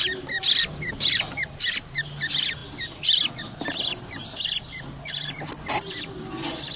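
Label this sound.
parrot chick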